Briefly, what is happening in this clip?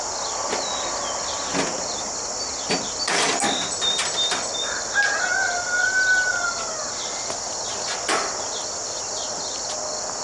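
Scattered sharp clicks and knocks as a sheet-metal chicken nest box is handled and its zip ties cut, over a steady chorus of crickets.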